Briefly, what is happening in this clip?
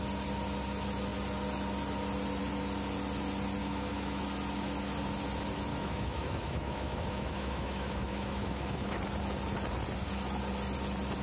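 A rice color sorter and its belt-driven feed line running steadily, giving a continuous machine hum of several held tones over a dense hiss.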